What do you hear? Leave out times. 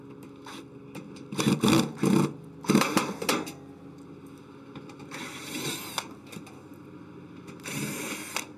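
Cordless screwdriver running in short bursts, about ten of them, backing the quarter-inch/Phillips screws out of a refrigerator's sheet-metal rear panel.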